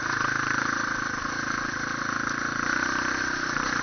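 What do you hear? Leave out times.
Off-road motorcycle engine running under way, its pitch stepping up and down with throttle and gear changes.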